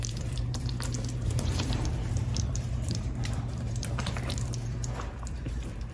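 Thick curry gravy squelching and popping in a pan as a spatula moves the chicken meatballs, with many small scattered clicks, over a steady low hum that stops about four and a half seconds in.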